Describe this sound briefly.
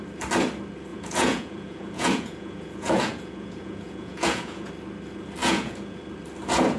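Kitchen cleaver chopping green cabbage leaves on a wooden cutting board.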